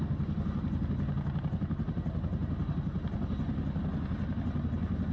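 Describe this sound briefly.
Tandem-rotor Chinook helicopter hovering low, its rotor blades beating out a loud, steady rapid chop over a steady high turbine whine. It holds the hover as it draws fire retardant up its hanging hose from a portable tank.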